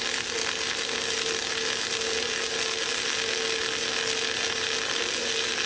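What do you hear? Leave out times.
Flux-cored arc welding with E71T-8 (NR-232) self-shielded wire: the arc crackles and spatters steadily through a horizontal fillet weld, with a steady hum underneath.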